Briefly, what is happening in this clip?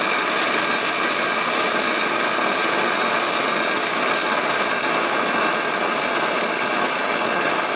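Stick (SMAW) welding arc from a 1/8-inch E6010 electrode at about 80 amps, running a root pass on 6-inch schedule 40 steel pipe.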